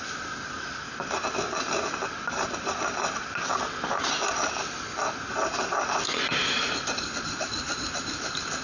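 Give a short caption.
A tool scraping and stirring fine white abrasive powder into lapping paste on a wooden board.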